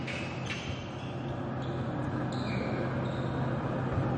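Basketball players' sneakers squeaking briefly on a gym floor, with a few sharp knocks, over a steady low hum and the echo of a large hall.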